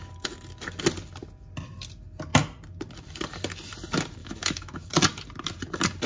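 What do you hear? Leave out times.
A plastic-lined quinoa pouch being snipped open with scissors and handled, sharp snips and crinkles.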